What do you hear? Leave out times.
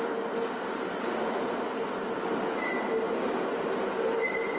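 R62A subway car running slowly through a tight curve, its wheels rumbling on the rails.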